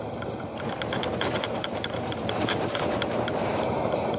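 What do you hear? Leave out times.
Steady engine and road noise inside a moving double-decker bus at cruising speed.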